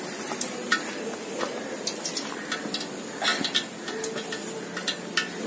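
Scattered light clicks and taps of a knife against a steel plate as garlic is chopped, irregular and a few per second at most.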